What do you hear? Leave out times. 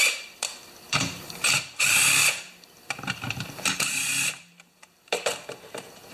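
Cordless drill-driver run in several short bursts, backing out the screws that hold down the carburetor of a Homelite XP1020 chainsaw engine. Small clicks and clinks of metal parts come between the bursts.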